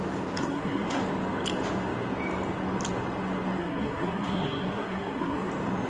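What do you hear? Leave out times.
Steady hiss and hum.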